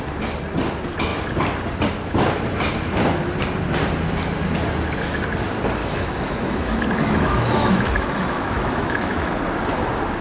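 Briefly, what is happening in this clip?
Street traffic heard from a moving electric scooter under an elevated subway line.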